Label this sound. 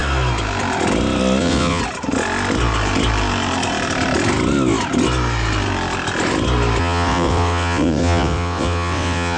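dirt bike engine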